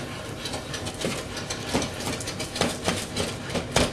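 Creamed cabbage cooking in a pan on the hob, with butter just added: a quiet, irregular crackle of small sizzling pops. A few louder clicks stand out near the start, about two seconds in and about four seconds in.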